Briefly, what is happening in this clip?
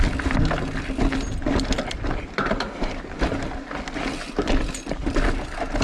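Bicycle rattling and clicking over rough ground: many short irregular knocks and ticks, with a steady low hum and low rumbling underneath.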